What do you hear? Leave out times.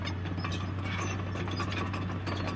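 Bulldozer working: its diesel engine runs with a steady low drone while the steel crawler tracks clank and squeak.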